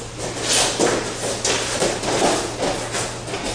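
Two wrestlers' shoes shuffling and stepping on a wrestling mat, with soft irregular scuffs as they grip and move each other. A short, sharp high squeak comes just before the end.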